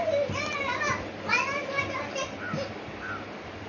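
Rose-ringed parakeet chattering in a high, speech-like voice: a string of short calls with wavering pitch, fainter after the first two and a half seconds.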